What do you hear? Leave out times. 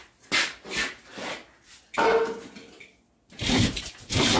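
Metal clanking and rattling as a Jeep axle on its wheels is chained to an engine hoist, lifted and set down on metal stands.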